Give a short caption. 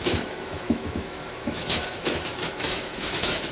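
Puppies' claws scratching and clicking on a perforated floor as they scramble about, in irregular flurries of short scrabbles.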